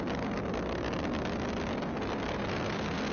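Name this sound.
rocket engine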